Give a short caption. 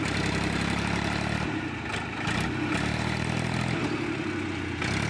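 Powertrac tractor's diesel engine revving up and dropping back again and again as it hauls a heavily loaded trolley.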